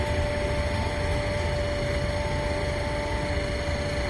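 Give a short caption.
Vertical mast personnel lift being raised: its electric-hydraulic pump motor runs with a steady, even hum while the telescoping mast extends.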